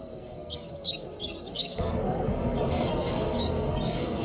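Small birds chirping in quick runs of short, high, down-slurred calls over outdoor background noise, which gets abruptly louder and fuller about two seconds in.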